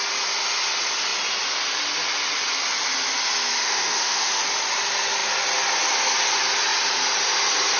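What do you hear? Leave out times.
Handheld electric angle polisher with a round polishing pad running steadily, buffing a marble countertop to a shine; a continuous motor whine that swells slightly in places.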